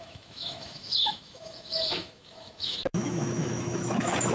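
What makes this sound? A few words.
puppy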